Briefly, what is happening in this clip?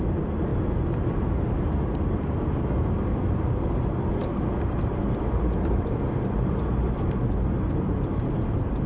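Car driving along a sealed road, heard from inside the cabin: a steady, even rumble of engine and tyre noise.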